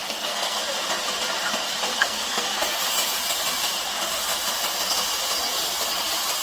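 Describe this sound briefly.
Large vertical band saw ripping a log lengthwise.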